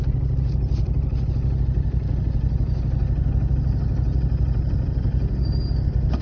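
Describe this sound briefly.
Yamaha MT-07's parallel-twin engine running steadily at low revs through a loud aftermarket muffler with a wide outlet: a deep rumble.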